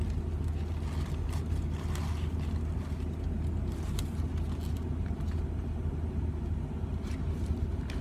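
Steady low hum of a car heard from inside the cabin, with a few faint crinkles and clicks of a paper sandwich wrapper being handled.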